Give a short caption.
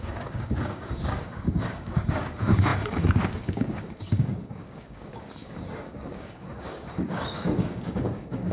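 Hoofbeats of a ridden horse on an indoor arena's dirt footing, growing louder in passes as the horse goes by.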